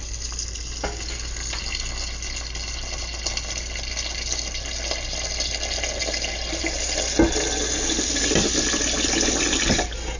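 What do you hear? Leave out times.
Kitchen faucet running water into a rice cooker's inner bowl of rinsed rice, filling it to the 4 line.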